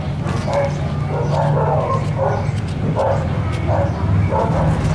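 A dog barking repeatedly in the background, short barks about two a second, over a steady low hum.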